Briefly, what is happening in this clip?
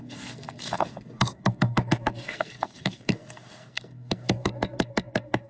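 Claw hammer driving nails into small tree branches: quick runs of strikes.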